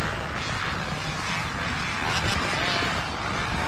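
Motocross dirt bikes running on the track at a distance, engines rising and falling in pitch as the riders rev.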